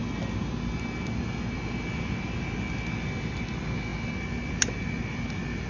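Steady low rumble of outdoor background noise with a faint high whine running through it, and one sharp click about four and a half seconds in.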